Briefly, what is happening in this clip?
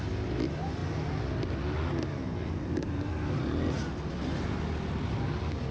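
Honda CRF230 dirt bike's single-cylinder four-stroke engine running hard, its pitch rising and falling over and over as the throttle is worked through the gears. A steady rushing noise runs underneath.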